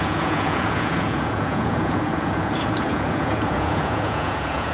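Steady road-traffic noise from vehicles running on a wet highway, with a low engine hum underneath.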